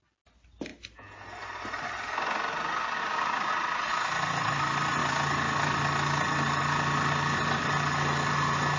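Milling head of an Optimum hobby lathe/mill combo switched on about half a second in, its spindle motor running up to speed and then running steadily. An end mill is drilling a hole in aluminium plate, and the tone shifts about four seconds in.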